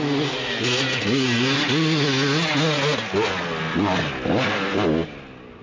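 Dirt bike engine under hard throttle climbing a steep dirt hill, its pitch wavering, then a run of sharp rev rises and falls about two and a half to four and a half seconds in before the engine drops away quieter.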